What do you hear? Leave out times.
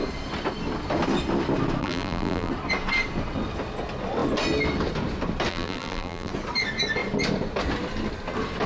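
Passenger train cars rolling past, their wheels clicking irregularly over the rail joints with a steady low rumble and a few short wheel squeals.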